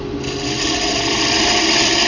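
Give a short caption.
Powermatic wood lathe running with a steady hum while a bowl gouge cuts a spinning square walnut bowl blank.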